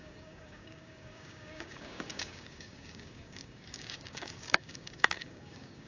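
An insect buzzing in a faint, steady hum for about two seconds. Then a few sharp clicks and knocks as fishing gear is handled, the loudest two about half a second apart near the end.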